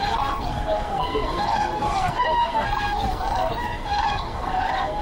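A flock of whooper swans calling: many short, overlapping calls, faint throughout.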